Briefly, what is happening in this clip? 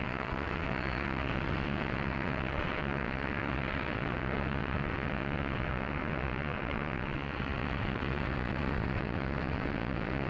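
Small electric FPV plane in flight, heard from its onboard camera: a steady rush of wind with the whine of its Brotherhobby Avenger 2808 brushless motor and 8x4.5 propeller underneath.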